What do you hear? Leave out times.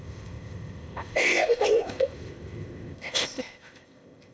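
Office photocopier running, a steady low hum with repeated clicks as it feeds and prints.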